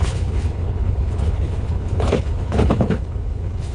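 Clear plastic packaging crinkling and rustling as it is handled, in two short bursts through the middle, over a steady low engine rumble.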